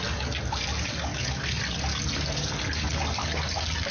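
Water trickling from bamboo spouts and splashing into the stone basin of a shrine's temizuya hand-washing fountain, while a wooden ladle is held under a spout to catch the water. A sharp knock sounds about four seconds in.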